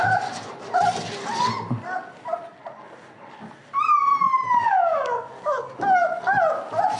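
Young Great Dane puppies whimpering and crying: a run of short high cries, then about four seconds in one long cry that falls in pitch, followed by a few more short cries near the end.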